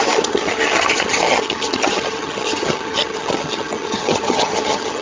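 Soft rustling and small irregular clicks of a soldering kit's tools being handled and tucked back into their fabric case, over a faint steady hum.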